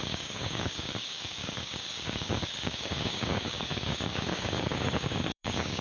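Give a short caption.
Aluminium stovetop pressure cooker whistling: steam forced out under the weight valve in a loud, steady hissing whistle, the sign that full pressure has built up inside.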